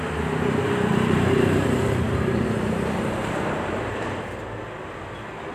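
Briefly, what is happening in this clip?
Road traffic.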